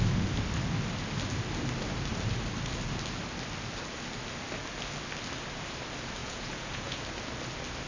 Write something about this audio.
Thunder during a tropical storm. Recorded in Kuala Lumpur, Malaysia, with a Zoom H6.